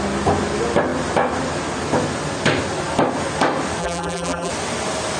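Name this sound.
knocks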